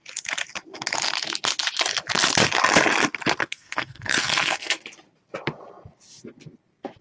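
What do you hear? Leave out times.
A 2017 Contenders Optic football hobby box being torn open and handled.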